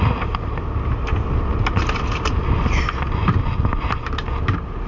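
A small fishing boat's engine running steadily under way, with rumbling wind and water noise over the microphone and a few light knocks from the deck.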